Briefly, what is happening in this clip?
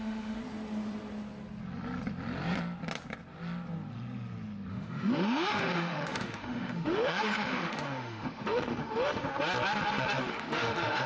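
Lamborghini Aventador V12 driving off and fading.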